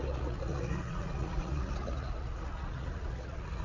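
Mercury 250 EFI V6 two-stroke outboard idling with a steady low rumble, drowned out by a quieter scene just before the end.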